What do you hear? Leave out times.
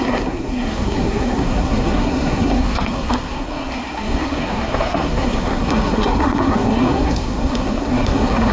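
Mountain bike descending a rough, dry dirt trail: tyres grinding over dirt and rocks, with constant rattles and knocks from the bike as it hits bumps.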